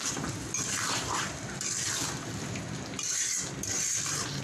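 Metal spatula scraping and stirring green mango pieces and sugar around a karahi, in uneven scraping strokes about one a second. The sugar is melting into a syrup in which the half-cooked mango will finish cooking.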